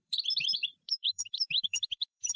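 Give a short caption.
European goldfinch singing.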